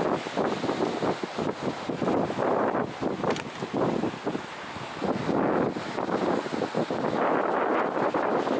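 Wind buffeting the camera's microphone in uneven gusts, a loud rough rushing that swells and dips every second or so.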